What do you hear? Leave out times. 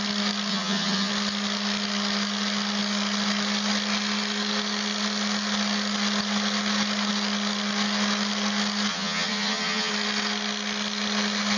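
Electric mouse (detail) orbital sander running steadily, a constant hum over the hiss of its sanding pad working a balsa wood dragster body.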